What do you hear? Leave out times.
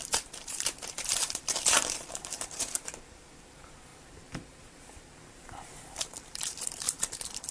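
Foil wrappers of Panini Certified basketball card packs crinkling and tearing as they are opened by hand.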